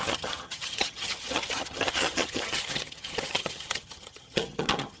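Mailing envelope being cut open with scissors and rummaged through, its packaging crinkling and rustling in a run of short crackles, busiest near the end.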